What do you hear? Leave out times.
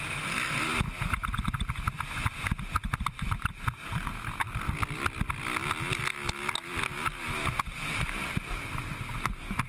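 Dirt bike engine running hard and revving up and down through gear changes and over jumps, under heavy wind buffeting on the camera microphone.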